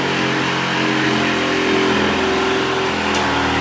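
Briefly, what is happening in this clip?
A handheld power tool running continuously under load, its pitch shifting slightly as it works.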